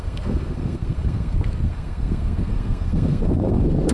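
Wind buffeting the camera microphone, giving a low, uneven rumble.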